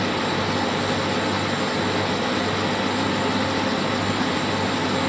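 Steady machine hum with fan-like noise, unchanging throughout.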